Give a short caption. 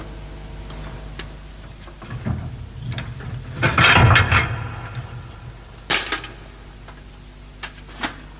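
Scattered knocks and clatter of actors and props moving on a wooden stage.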